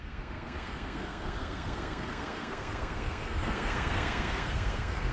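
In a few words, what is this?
ocean waves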